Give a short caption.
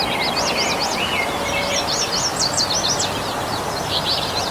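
Several songbirds singing at once, rapid twittering phrases coming and going in clusters, over a steady outdoor background hiss.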